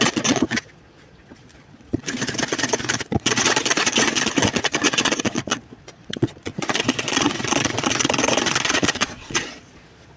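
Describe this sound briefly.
A frozen block of coconut-milk ice-cream mix being scraped quickly back and forth over the metal blade of a wooden hand grater, in several runs of fast strokes separated by brief pauses.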